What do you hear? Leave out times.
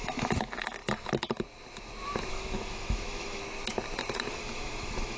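SUV engine rumbling at low speed on a rough mud track.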